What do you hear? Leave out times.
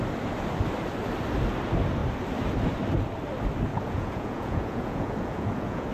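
Whitewater rapids rushing and churning around an inflatable raft as it runs the rapid, a steady loud rush of water with gusts of wind buffeting the microphone.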